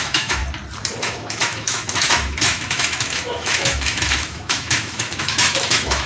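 Hand screwdriver driving a screw into an aluminium window-frame profile: a run of quick, irregular metallic clicks and scrapes.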